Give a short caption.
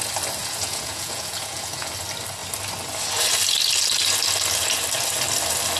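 Urad dal vadas deep-frying in hot oil on medium heat.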